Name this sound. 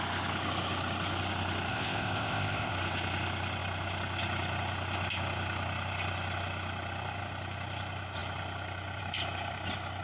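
tractor engine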